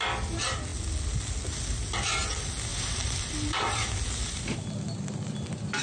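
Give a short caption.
Butter and cold rice sizzling on a hot Blackstone flat-top griddle, with a metal spatula clacking and scraping against the steel surface several times as it chops and spreads the rice.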